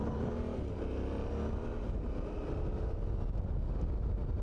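Yamaha Ténéré motorcycle engine pulling away and accelerating, its note rising as it gathers speed and then holding steady.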